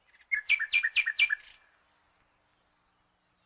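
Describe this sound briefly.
Bird chirping in short phrases of rapid repeated notes.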